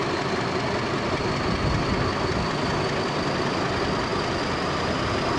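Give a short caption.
British Rail Class 50 diesel locomotive's English Electric V16 engine running steadily under a station roof.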